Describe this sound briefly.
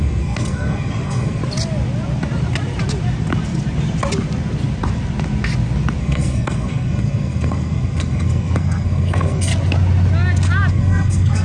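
Tennis rally on a hard court.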